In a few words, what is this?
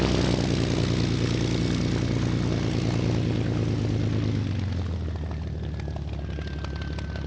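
model airplane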